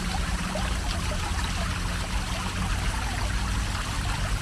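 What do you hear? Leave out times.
A park fountain's low dome of water splashing steadily onto its grated basin, an even rush of falling water with a low hum underneath.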